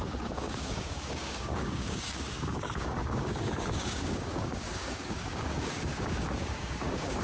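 Small open panga-style boat under way: outboard motor running, water rushing and slapping irregularly against the hull, with heavy wind buffeting the microphone.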